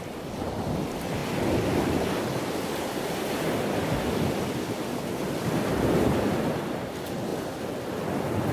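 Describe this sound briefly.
Wind buffeting the microphone in uneven gusts, mixed with the rush of sea surf.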